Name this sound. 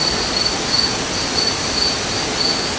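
insect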